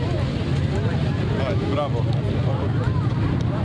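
A car engine running steadily as the car moves off, a constant low hum under the voices of people talking close by.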